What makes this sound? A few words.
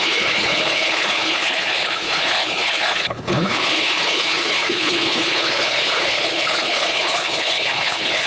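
blender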